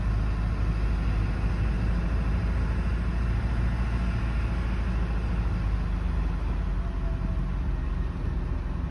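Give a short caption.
1999 Ford Super Duty's 7.3 L Power Stroke turbodiesel V8 driving the truck along at road speed, heard from inside the cab as a steady low drone mixed with road noise.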